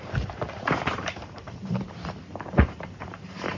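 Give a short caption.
Paper pages of a coloring book rustling and flapping as they are turned and handled, with scattered knocks.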